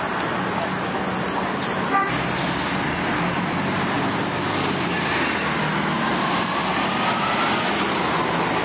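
Diesel buses running in street traffic, a steady mix of engine and road noise. There is a brief sharp sound about one and a half seconds in, and a faint rising whine in the middle.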